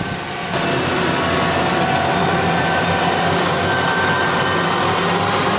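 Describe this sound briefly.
Krone Big X forage harvester running under load while chopping rye.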